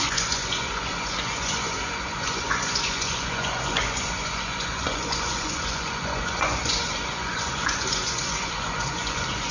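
Bathroom tap running into a sink, a steady hiss of water broken by light splashes.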